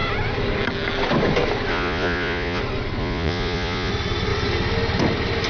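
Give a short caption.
Electric winch motor whining steadily under load as it drags a locked-up truck, tires not turning, up a flatbed trailer deck.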